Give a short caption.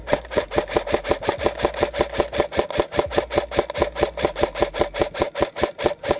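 Airsoft electric rifle firing on full auto at close range.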